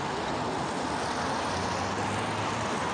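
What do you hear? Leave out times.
Steady road traffic: passing cars and tyre noise.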